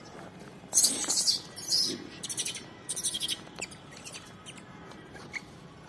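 Monkeys squealing in short, high-pitched bursts, four close together starting about a second in, followed by a few fainter chirps.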